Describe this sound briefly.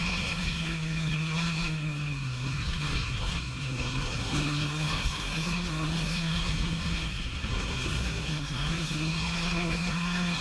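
1989 Suzuki RM125's two-stroke single-cylinder engine at racing revs.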